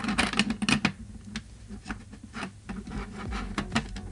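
Markers being handled and set down on a table: a run of small clicks and taps with rubbing in between, densest in the first second and sparser after.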